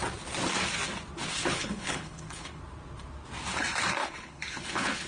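Packaging being handled and opened: a few separate crinkling, rustling noises, the loudest about half a second in, with a quieter stretch before more near the end.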